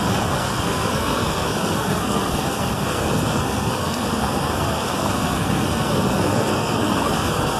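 Heavy rain pouring down steadily on wet pavement, a dense even hiss with no let-up.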